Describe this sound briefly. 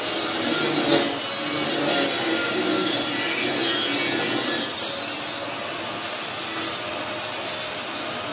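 Steady, loud rasping and scraping from work on a stainless steel dish-rack frame.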